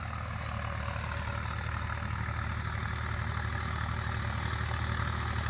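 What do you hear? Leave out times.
IMT 539 tractor's three-cylinder diesel engine running steadily while mowing, gradually growing louder as it drives closer.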